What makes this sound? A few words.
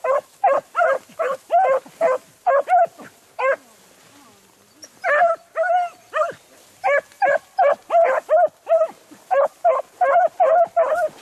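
beagle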